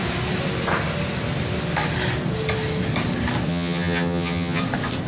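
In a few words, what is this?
griddle frying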